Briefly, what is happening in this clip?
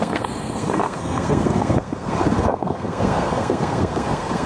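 Wind buffeting the microphone over the engine and tyre noise of a car driving slowly, recorded from the moving car.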